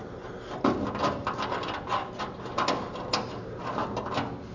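Irregular light clicks and knocks of hand tools working on the truck's metal fender bolts.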